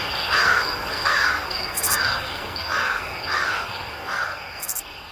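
Nature ambience: crickets trilling steadily while a bird gives a short falling call over and over, about every two-thirds of a second, with a couple of brief high buzzes; it all fades out near the end.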